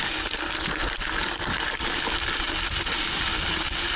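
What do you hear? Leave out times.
Riding noise from a mountain bike on a gravel forest road: a steady rush of wind on the microphone and tyre rumble on gravel, with scattered sharp clicks and rattles.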